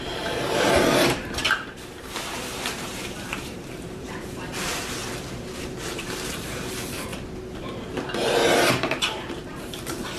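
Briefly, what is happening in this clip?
A paper trimmer's blade drawn along its track, slicing strips off a sheet of white paper.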